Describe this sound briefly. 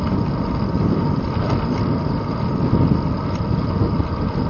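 Steady rumble of wind and road vibration from a bicycle in motion, picked up by a handlebar-mounted GoPro Hero 2.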